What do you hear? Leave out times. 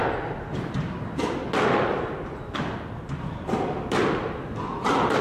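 Squash ball being driven back and forth in a rally.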